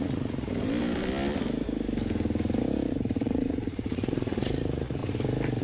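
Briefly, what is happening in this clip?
Enduro dirt bike engine running close up, its revs rising and falling in short throttle blips as the bike crawls over rocks in a riverbed.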